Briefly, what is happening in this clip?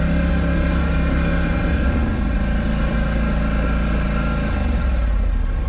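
Polaris Scrambler XP 1000 ATV's twin-cylinder engine running as the quad is ridden slowly along a rough trail, the revs rising and falling with the throttle.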